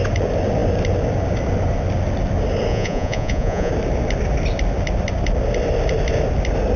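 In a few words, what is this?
phone keyboard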